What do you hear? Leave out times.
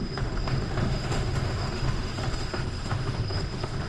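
Small boat engine running steadily at an even pitch.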